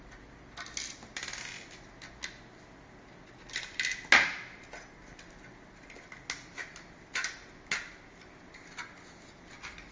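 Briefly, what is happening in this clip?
Scattered small metallic clicks and clinks as the mounting screws are taken out of a Seagate SATA hard drive and its enclosure frame.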